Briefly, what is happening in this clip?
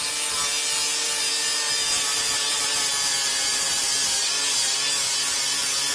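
Cordless angle grinder with a flap disc running and grinding steel steadily, dressing the upset tip of an old anvil's horn.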